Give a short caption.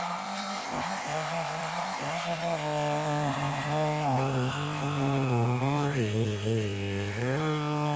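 Two-stroke chainsaw cutting into a standing tree trunk at high revs, its engine note wavering up and down as the chain loads and frees in the cut.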